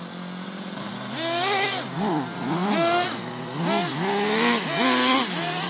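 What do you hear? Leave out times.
Small nitro engine of a Traxxas RC trophy truck driving, its pitch rising and falling again and again as the throttle is worked.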